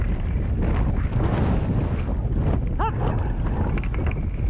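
Wind buffeting the microphone over the rumble of wheels rolling on a gravel track, pulled at speed by a two-dog sled team. A brief whine rises and falls about two and a half seconds in.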